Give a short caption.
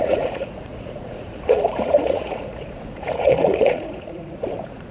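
Wading through shallow flooded grass.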